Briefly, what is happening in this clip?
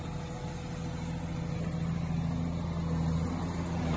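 Doosan DH300LC-7 crawler excavator's diesel engine running steadily while the machine works and travels on its steel tracks.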